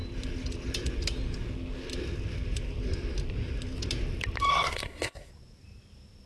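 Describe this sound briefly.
Bicycle ride on a paved trail: wind rumble on the microphone with rapid rattling clicks from the bike.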